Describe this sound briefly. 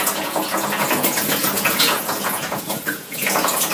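Kitchen tap running in a thin, steady stream, splashing onto a plastic tray and into a stainless steel sink.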